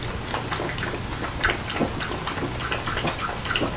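A bulldog lapping water from a stainless steel bowl: quick, irregular slurps and splashes several times a second.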